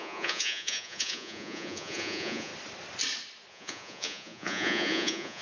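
Pliers clicking and scraping on a screw driven into the old camshaft oil seal as it is levered out of the engine. Scattered irregular clicks and knocks run over a faint scraping, with one sharper metallic click about three seconds in.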